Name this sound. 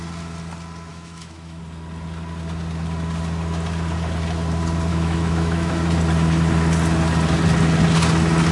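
tractor engine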